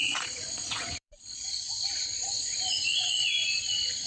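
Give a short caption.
Tropical forest ambience.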